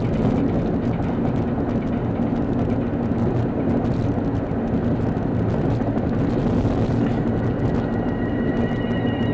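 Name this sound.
car interior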